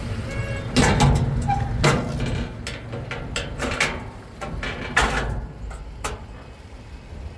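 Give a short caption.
Low steady rumble of a running motor vehicle.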